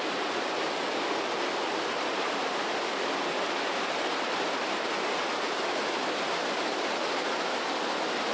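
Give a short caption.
The Breitach river rushing through a narrow rock gorge: a steady, loud rush of fast-flowing water with no break.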